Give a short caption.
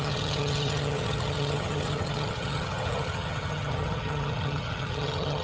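Vintage tractor engine running steadily while the tractor drives down the road, heard close to the exhaust stack.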